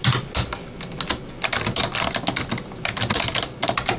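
Typing on a computer keyboard: a quick, irregular run of keystrokes, with a few louder key strikes near the start.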